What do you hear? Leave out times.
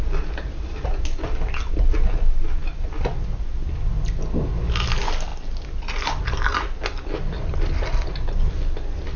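Biting into a battered cod bite and chewing it, with crunching of the batter.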